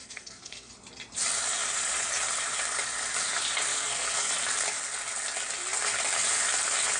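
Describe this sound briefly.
Raw pork belly slices frying in hot sesame oil in an iron wok.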